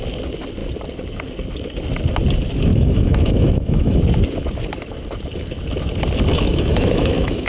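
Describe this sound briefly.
Mountain bike descending a dry dirt trail at speed: wind buffeting the helmet-mounted camera's microphone and tyres rumbling over dirt, swelling and easing with the terrain, with scattered short knocks and clicks from the bike.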